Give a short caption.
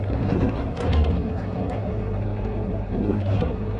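Bobcat mini excavator's diesel engine running steadily under digging load while trenching. Several sharp knocks and scrapes come through as the bucket bites into rocky soil.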